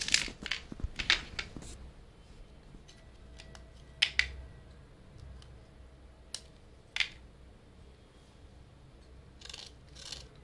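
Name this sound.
knife scraping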